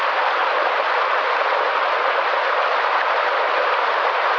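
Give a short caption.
Small waterfall cascading over rocks in a stream: a steady, even rush of water.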